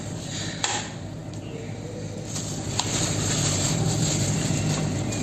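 A steady low drone in the background, with two sharp light clicks, about half a second in and about two and a half seconds in, likely a pointed clay-modelling tool knocking against a plastic lid.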